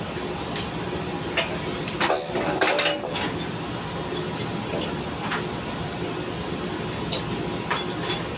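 Drilling rig floor machinery running with a steady drone, with scattered metallic clanks and clinks of steel pipe-handling tools at the rotary table, a cluster of them about two to three and a half seconds in.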